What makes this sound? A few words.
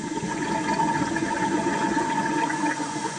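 water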